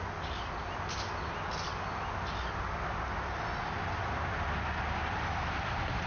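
Several short, high bird chirps over a rushing noise that grows slowly louder.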